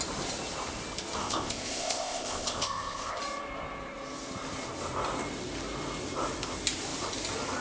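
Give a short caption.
Scraping, rustling and knocking of rope, gear, boots and clothing against rock during an abseil down a narrow shaft.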